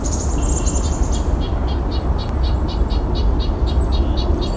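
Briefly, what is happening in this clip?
Outdoor ambience.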